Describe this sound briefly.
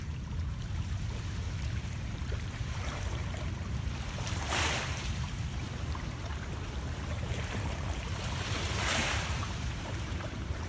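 Small lake waves lapping against shoreline rocks over a steady low rumble, with several short splashes that stand out.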